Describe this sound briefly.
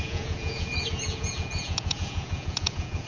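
A small engine idling steadily with a fast, even low chugging, like a motorcycle left running nearby.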